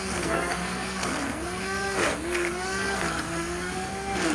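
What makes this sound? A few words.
machine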